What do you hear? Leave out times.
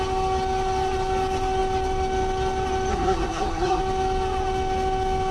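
WAP-5 electric locomotive's horn sounded almost continuously as one steady note with a few short breaks, heard from inside the cab over the steady rumble of the running locomotive and wheels.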